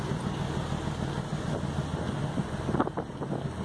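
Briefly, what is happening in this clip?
A ship's engine drones steadily under way, with wind blowing across the microphone and the rush of the sea alongside. Two short knocks cut through.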